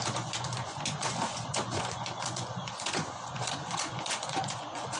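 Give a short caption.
Plastic snack packaging crinkling and rustling as it is handled and opened by hand, with many irregular sharp clicks and crackles.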